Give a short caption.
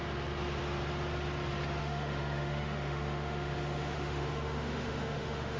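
Başak 2075 Plus tractor's diesel engine running steadily under load while it drives an Elibol square baler picking up and baling straw.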